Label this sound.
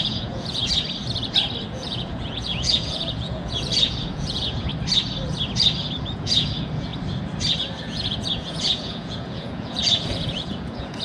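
quail chick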